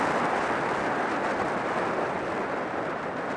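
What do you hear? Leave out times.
Steady wind rush over a helmet-mounted camera's microphone on a moving sport motorcycle, with the bike's engine and tyre noise blended into it.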